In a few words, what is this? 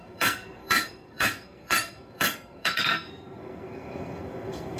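hammer and anvil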